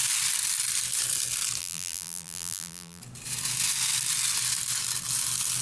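A hand crushing and rummaging through crisp oven-baked kale chips in a bowl: a dry, crinkly crackling, in two stretches with a short pause about two seconds in.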